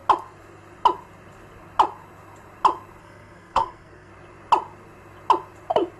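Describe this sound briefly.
Recorded bird-lure call played through a bird-trapping amplifier's speaker: short sharp notes that slide downward in pitch.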